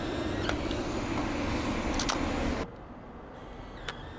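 City street traffic noise, a dense rumble and hiss with a few sharp clicks, dropping suddenly to a quieter background about three seconds in.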